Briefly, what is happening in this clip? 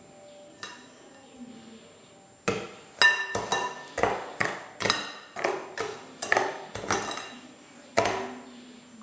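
Metal spoon knocking and scraping against ceramic bowls while egg yolks are spooned into a mixing bowl. The clinks are sharp and irregular and each rings briefly.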